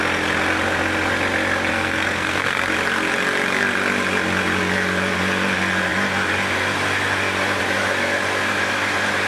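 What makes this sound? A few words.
motorcycle engine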